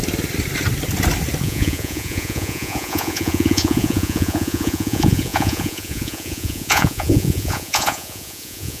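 A low, steadily pulsing engine rumble, with several sharp cracks and knocks of hollow bamboo stems being pulled and dropped on a pile, most of them in the second half.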